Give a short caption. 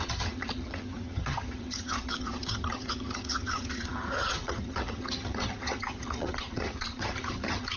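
Close-up chewing and biting of spicy chicken feet and cartilage bones: continuous wet crunching with many sharp clicks and smacks. A faint steady low hum runs underneath.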